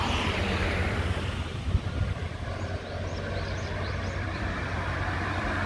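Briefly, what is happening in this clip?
Steady rumble of a vehicle in motion.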